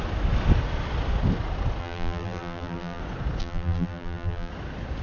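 Wind rumbling and buffeting on the microphone in irregular gusts, over a steady wash of road traffic.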